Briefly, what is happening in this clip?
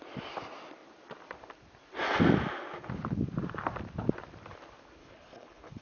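A hiker breathing hard from a strenuous high-altitude climb, with a few loud breaths.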